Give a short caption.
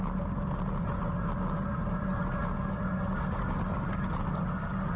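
Stock hatch racing car's engine running flat out under race load, heard from inside the stripped cabin as a loud, steady din, with occasional sharp ticks.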